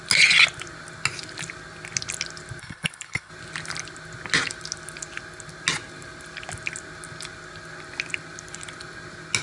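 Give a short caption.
Wet squishing of a creamy cream-and-cheese sauce being stirred and spread over sliced carrots in a baking dish. Scattered light clicks and knocks of the utensil against the dish sound over a faint steady hum.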